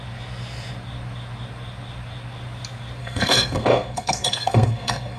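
Kitchen utensils and dishes clattering: a quick, uneven run of knocks and clinks with short ringing starts a little past the middle. Before it there is only a faint steady low hum.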